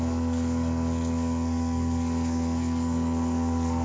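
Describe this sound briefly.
Resun ACD80 AC/DC air pump running on mains power: a loud, steady hum.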